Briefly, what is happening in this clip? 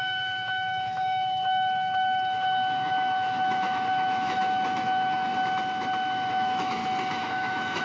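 Level-crossing warning alarm sounding a steady pulsing tone over the rumble of an electric commuter train passing on the tracks.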